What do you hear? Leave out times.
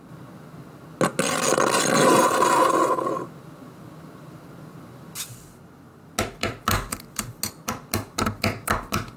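Motorized LEGO Technic top launcher, driven by BuWizz motors, whining as it spins the top up.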